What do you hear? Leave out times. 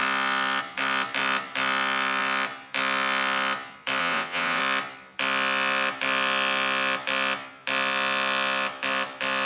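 Electric marking machine's engraving stylus buzzing as it engraves a metal plate. It runs in steady-pitched bursts.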